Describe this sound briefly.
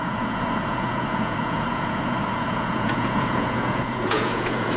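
A few sharp plastic knocks and clatters.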